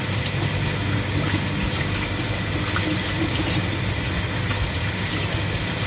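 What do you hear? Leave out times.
Steady running and splashing water as a small dog is washed.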